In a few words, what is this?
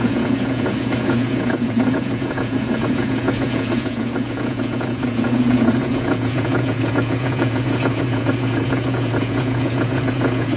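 lathe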